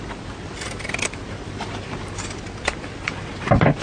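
Pinking shears cutting through fabric seam allowances in faint, scattered snips, then two loud clacks close together near the end.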